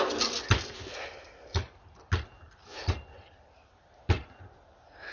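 A basketball being bounced on asphalt before a free throw: several dull thuds about a second apart. A brief rustle comes at the start.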